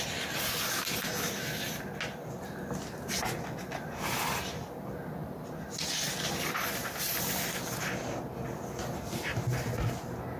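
Pages of a hardcover book being turned and handled on a table: paper rustling and scattered soft taps and clicks. A dull thump with a couple of clicks about nine and a half seconds in is the loudest sound.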